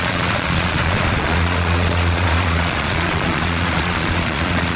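Steady rush of churning, splashing water at the foot of a concrete wall, with a low rumble underneath that swells briefly midway.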